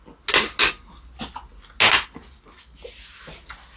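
Loud slurping and mouth sounds of someone eating spicy kimchi stew from a spoon: two sharp slurps about half a second in and a third about two seconds in, with faint small clicks between.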